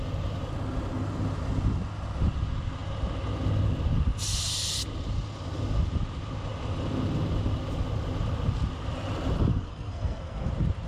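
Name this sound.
tire deflation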